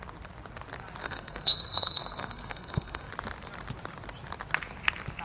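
Referee's whistle: one short, shrill blast a little over a second in, over the steady open-air noise of the pitch. A few sharp knocks follow near the end.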